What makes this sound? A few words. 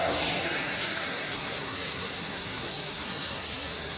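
river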